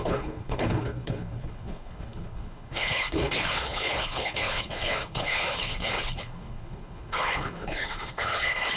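A metal spoon stirring grated pumpkin and milk in a metal pan, scraping against the pan in repeated strokes, which grow heavier about two and a half seconds in.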